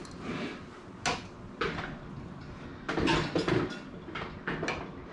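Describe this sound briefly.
Scattered knocks, clunks and rattles from a multi-level wire chinchilla cage as a small hideout house is set back inside it.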